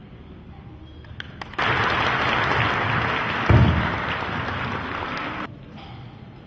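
Audience applauding: a few single claps about one and a half seconds in, then dense, steady clapping for about four seconds, with a low thump partway through, before it cuts off suddenly.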